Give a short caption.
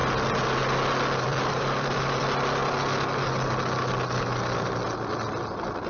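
KTM 1050 motorcycle's V-twin engine running under way, mixed with rushing wind noise.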